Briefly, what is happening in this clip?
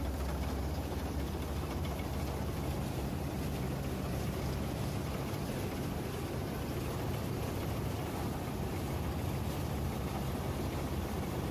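Malkit 997 combine harvester running under load as it cuts and threshes a crop. Its diesel engine and belt- and chain-driven header and threshing gear make a loud, steady mechanical drone with a deep hum.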